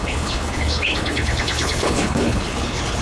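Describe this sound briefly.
Small birds chirping on and off in the background over a steady low hum.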